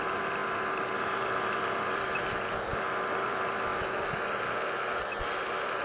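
Precision Matthews PM-727 benchtop milling machine running steadily, its spindle turning a small cutter while it machines a round-stock collar, with an even hum and a few fixed tones.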